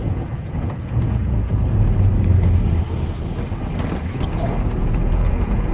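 Heavy truck's diesel engine running with a steady low drone, heard from inside the cab while driving slowly, with faint clicks and rattles over it.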